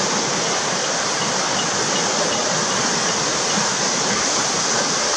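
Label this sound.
tidal bore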